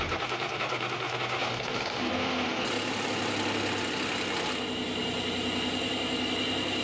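Rebuilt Porsche Cayenne EA837 supercharged V6 idling steadily just after being started.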